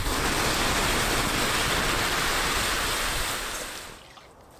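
Water poured onto the embers of a campfire, hissing and steaming for about four seconds before dying away.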